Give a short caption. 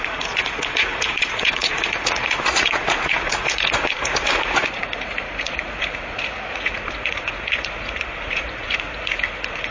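Ski-pole tips and running shoes striking loose gravel as several people bound along with poles.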